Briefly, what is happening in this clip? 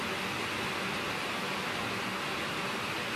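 Car wash machinery running steadily: a loud, even rushing noise with a constant whine, unchanging throughout.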